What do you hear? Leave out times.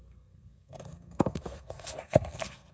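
Tabby cat purring steadily close to the microphone.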